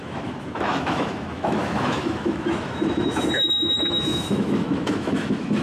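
Covered hopper cars of a freight train rolling slowly past, a steady rumble with wheels clicking over the rail joints. A thin, high wheel squeal sounds for about a second about halfway through.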